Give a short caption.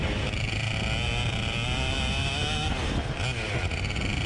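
Racing kart engine under hard acceleration.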